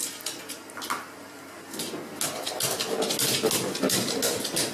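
A dog playing with a small ball on a wooden floor: a patter of light clicks and taps from claws and the ball, getting busier partway through, with a louder knock near the end.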